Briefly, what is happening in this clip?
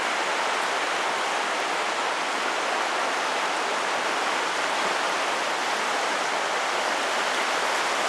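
Steady, even rushing noise like running water, holding level throughout without footsteps or voices standing out.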